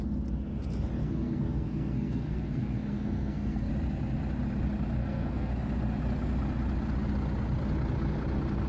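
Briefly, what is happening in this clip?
Scania P94 tipper truck's 9-litre five-cylinder diesel engine idling steadily.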